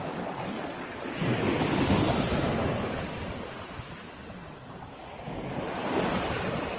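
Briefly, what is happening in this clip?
Small waves of the Ionian Sea breaking and washing up a fine pebble shore.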